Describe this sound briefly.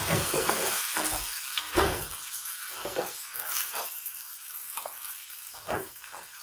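Okonomiyaki and yakisoba noodles sizzling on an electric griddle.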